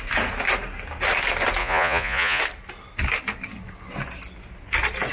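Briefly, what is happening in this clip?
Footsteps crunching over rubbish and debris strewn on a bus floor, in irregular bursts of crackling and crushing.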